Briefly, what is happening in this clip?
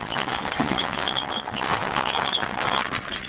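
Freight train rolling along the track, heard from the roof of a boxcar: a steady, noisy rumble of the moving cars with frequent knocks and rattles.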